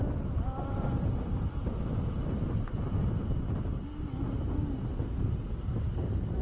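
Wind buffeting the microphone over the rumble of mountain bike tyres rolling on an asphalt road.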